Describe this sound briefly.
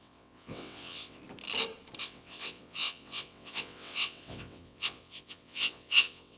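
Ratchet wrench clicking in repeated strokes as it turns a fastener on a car's suspension link joint.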